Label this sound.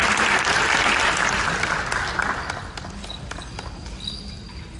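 audience applause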